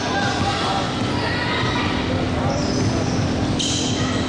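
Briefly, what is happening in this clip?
Basketball bouncing on a hardwood gym court amid crowd and bench chatter in a large hall.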